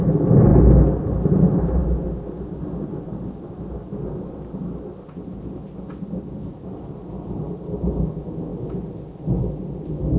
STE-050-quiet rumble thunder
Live recording of a thunderstorm with a long rumble.
recording, rumble, Thunder